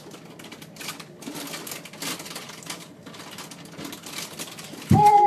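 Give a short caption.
A baby's voice.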